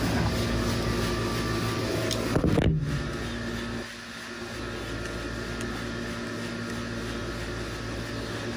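Steady electric hum of an air-conditioner fan, with a quick cluster of sharp knocks about two and a half seconds in. The hum drops in level a second or so later.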